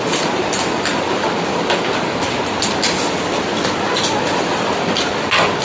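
Two people eating rice and fish curry by hand from steel plates: scattered short clicks and smacks over a steady hiss, with one louder click about five and a half seconds in.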